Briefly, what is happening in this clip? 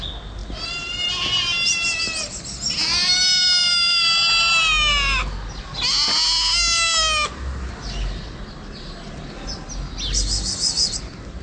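Kitten meowing repeatedly.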